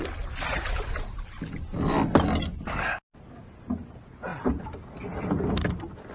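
Water splashing and churning as a large blue catfish thrashes in a landing net beside a small boat. About two and a half seconds in, the sound breaks off and gives way to quieter knocks of the net and fish against the boat.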